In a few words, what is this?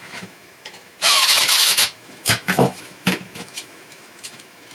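cordless drill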